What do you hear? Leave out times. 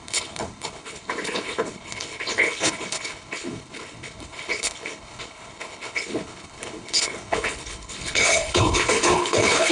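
Chopped ginger frying in a little oil in a stainless steel pot, with a faint steady sizzle.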